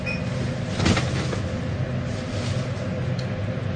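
Plastic hairdressing cape rustling and hands working through hair, a few short crinkles over a steady low background hum.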